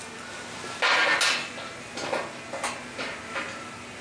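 Small metal parts clinking as stainless button-head bolts and hand tools are handled while being fitted to a hose reel: a loud clatter about half a second in, then a few lighter clicks.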